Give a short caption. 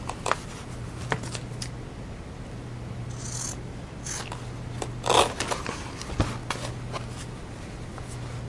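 Scissors snipping through canvas fabric to trim the corners of a fabric-covered board: irregular short snips and clicks, with a few brief rustles as the fabric and board are handled.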